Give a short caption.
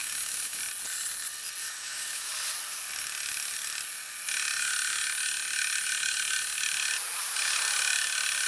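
Bench-top belt and disc sander running, its belt sanding the face of a pallet board: a steady high whine over a rasping hiss that dips briefly many times as the board shifts on the belt.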